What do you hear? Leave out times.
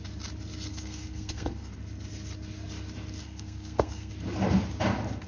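Gloved hands spreading and pressing sushi rice onto nori sheets on a cutting board: soft handling and rustling.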